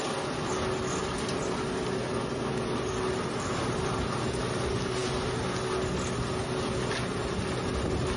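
Motor-driven black pepper screening machine running steadily, a constant machine hum with a sieving rattle-hiss over it; the sound dips briefly just before the end.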